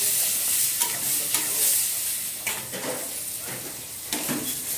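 Chicken and tomatoes sizzling in a steel karahi wok over a gas flame, with a steady hiss. Metal utensils scrape and clink against the wok as it is stirred, a few times, the loudest clink near the end.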